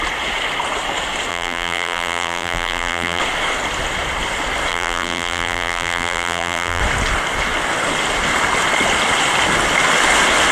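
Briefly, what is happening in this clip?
Rushing white water of a river rapid, a steady hiss heard from a raft on the water.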